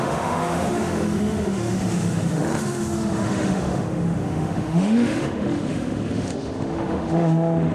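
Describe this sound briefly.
Several big-twin bagger motorcycles racing in a pack, a BMW R18 boxer twin among Harley-Davidson and Indian V-twins. The engines rev up and fall off again and again as the riders accelerate and shut off through the corners.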